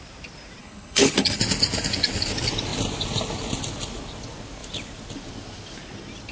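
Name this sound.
bow shot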